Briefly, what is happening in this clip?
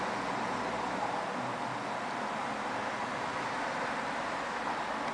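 Scania CN113CLL city bus's diesel engine idling while the bus stands at a stop, heard from inside the passenger cabin.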